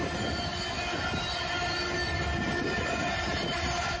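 Loaded Canpotex potash covered hopper cars of a freight train rolling past, their wheels squealing in several steady high-pitched tones over a rolling rumble. The squeal and the overall sound grow louder toward the end.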